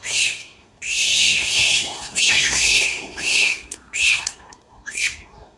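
Infant rhesus macaque screaming in a run of about six high-pitched, raspy shrieks, each a fraction of a second to about a second long. The last shriek, about five seconds in, rises and falls in pitch.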